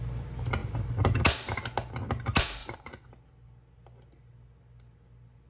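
Center punch marking a dimple on a fork as a starting point for a drill bit: two sharp metallic snaps about a second apart, with lighter clicks of metal on metal around them.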